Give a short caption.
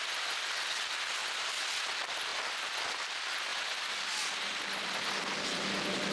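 Steady rushing wind and road noise on the microphone of a camera mounted on a moving road bike.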